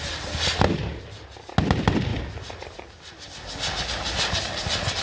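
Firecrackers going off: scattered sharp bangs with a louder, booming one about two seconds in, then a dense string of rapid crackling pops for the last couple of seconds.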